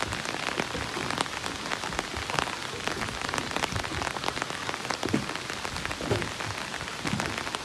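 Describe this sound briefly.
Steady rain with many close raindrop taps.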